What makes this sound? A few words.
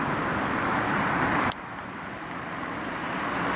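fire engine siren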